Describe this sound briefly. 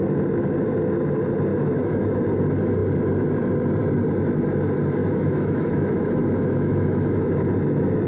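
Antonov An-22's Kuznetsov NK-12MA turboprop engines and their contra-rotating propellers running steadily on the ground, heard from inside the cabin: a loud, even drone with several held tones through it.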